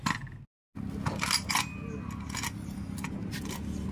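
Metal clinks and rattles of workshop tools: a chain-type clutch holder and a clutch nut wrench being fitted onto a scooter's removed CVT clutch assembly. Two sharp clinks come about one and a half seconds in, then lighter ticks over a steady low background.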